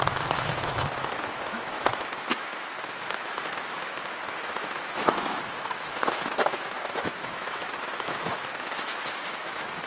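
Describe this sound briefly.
Steady hiss of rain on the tent with frequent sharp clicks and crackles, and a few louder metal clinks of cookware.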